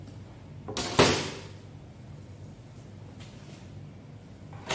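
Two hard knocks from handling a bluefin tuna loin on a wooden cutting board, one about a second in and a second, slightly weaker one near the end, over a low steady hum.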